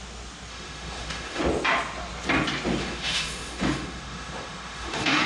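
A few separate knocks and clunks from a man moving about on a Cub Cadet riding mower and handling its seat. The loudest knock comes about five seconds in.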